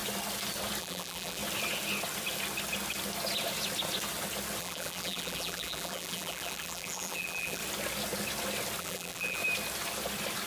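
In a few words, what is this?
water pump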